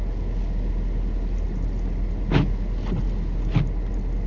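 Steady low engine rumble of an idling car, heard from inside the cabin, with two brief thumps about two and a half and four seconds in.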